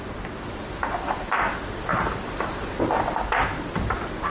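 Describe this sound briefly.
Test blocks clicking and clattering as they are picked off one board and dropped into the slots of another, in quick irregular clusters of light knocks.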